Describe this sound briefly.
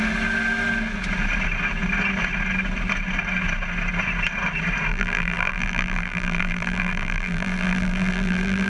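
Ministock race car engine running hard, heard from inside the cockpit.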